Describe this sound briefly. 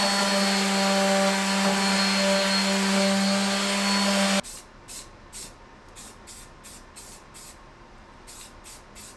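Random orbital sander running on a cast-iron milling machine base with a steady low hum.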